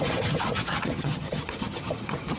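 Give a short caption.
Hands rubbing and pressing denim fabric laid over wet paint: faint, irregular rubbing strokes of palms and fingertips on the cloth, pressing it so the denim soaks up excess paint and prints its stitching into the surface.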